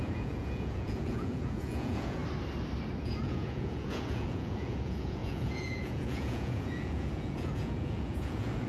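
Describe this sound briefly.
Enclosed automobile-carrier freight wagons rolling past close by: a steady heavy rumble of wheels on rail, with a few brief high wheel squeals.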